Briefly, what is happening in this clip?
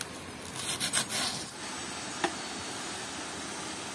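Kitchen knife slicing crisp lettuce on a wooden cutting board.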